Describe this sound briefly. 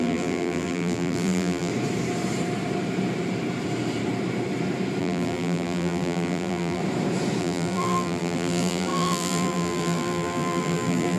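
Automatic car wash running: a steady rush of water spray and machinery.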